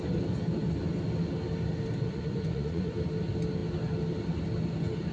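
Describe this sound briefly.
Jet airliner taxiing, heard from inside the cabin: a steady drone of engines and cabin air with a constant humming tone.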